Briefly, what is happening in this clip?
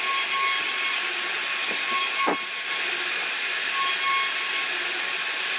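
CNC router spindle carving a decorative relief into a wood panel: a steady high whine and hiss of the cutter in the wood, with a few sharp clicks and short rattling patches.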